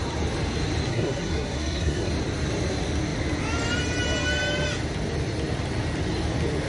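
Railway station ambience: a steady low rumble and noise. About three and a half seconds in, a single high, flat-pitched call lasts a little over a second.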